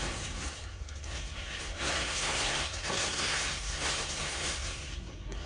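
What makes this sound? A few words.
plastic bag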